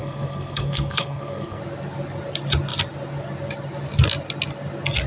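Computer keyboard keys pressed now and then: a handful of faint, separate key clicks, a few more close together near the end, over a low steady hum.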